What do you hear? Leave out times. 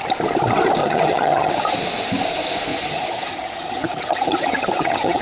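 Scuba regulator breathing heard underwater.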